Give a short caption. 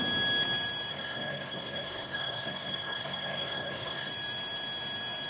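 Bryant 100,000 rpm high-speed spindle running on a test bench during its final run-off test.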